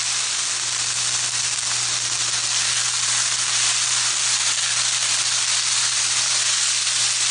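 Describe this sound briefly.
Diced chicken sizzling steadily in a hot nonstick frying pan, its water cooked off so the pieces are browning, with the odd light scrape of a spatula being stirred through.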